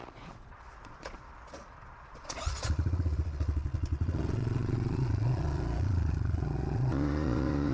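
Honda CRF110F pit bike's small single-cylinder four-stroke engine starting about two and a half seconds in, after a few knocks and clicks. It runs unevenly for a moment, then settles into a steady run. Near the end it rises in pitch as the bike pulls away.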